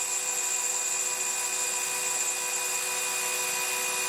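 Metal lathe running steadily, a whine of several constant tones over a hiss, as a parting tool is fed into the spinning workpiece to part it off.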